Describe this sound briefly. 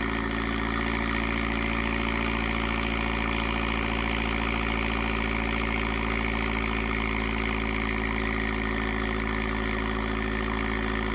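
Dodge Dart rally car's 1.4 MultiAir turbo four-cylinder engine just after starting.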